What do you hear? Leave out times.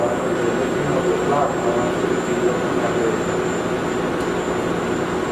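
Steady hum of operating-room equipment during LASIK eye surgery, with a thin high steady tone over it, and low murmured voices coming and going.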